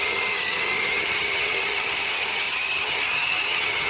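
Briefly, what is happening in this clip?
Power drill boring into a concrete wall footing, its motor whine wavering in pitch under load.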